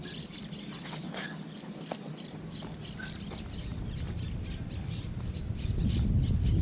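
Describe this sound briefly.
Open-air riverbank ambience.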